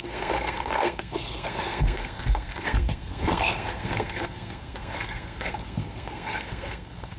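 Close rustling and handling noises: scattered clicks and scrapes with a few soft thumps.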